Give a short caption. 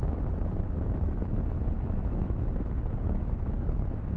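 Husqvarna Norden 901's 889 cc parallel-twin engine running under way, mixed with steady wind rush.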